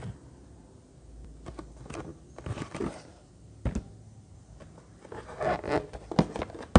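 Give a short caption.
Packaging being handled: a cardboard box opened with its flaps knocking and scraping, and a thin plastic bag crinkling and rustling as the fan is pulled out of it.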